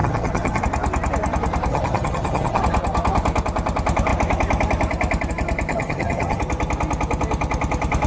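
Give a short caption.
Engine running with a rapid, even chugging beat that holds steady without a break.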